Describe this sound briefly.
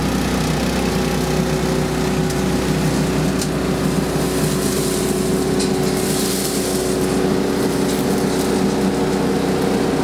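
Kōyō Engineering BS2000 truck-mounted vacuum sweeper running steadily, pulling air through its suction hose as the hose is drawn along a curb, with a few faint ticks.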